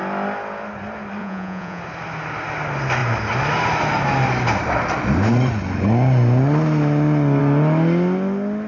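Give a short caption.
Rally cars' engines, Ford Escorts among them, revving hard as the cars pass one after another: the pitch climbs, drops sharply at each gear change or lift-off, and climbs again.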